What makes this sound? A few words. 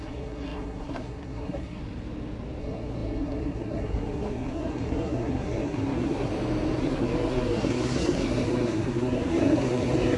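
vehicle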